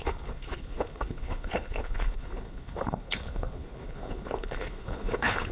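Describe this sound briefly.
Close-miked chewing and mouth sounds of someone eating gumbo with rice: a continuous run of soft clicks and smacks, busier in stretches.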